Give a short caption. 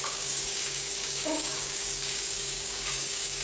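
Beef burgers sizzling in hot oil in a frying pan, with a few light taps of a metal slotted spatula as they are lifted out.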